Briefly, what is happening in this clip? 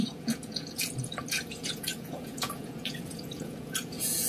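Close-miked chewing of a fried fritter: wet mouth clicks and smacks, coming irregularly.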